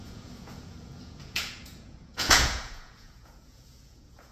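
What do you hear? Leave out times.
A door shutting: a sharp knock.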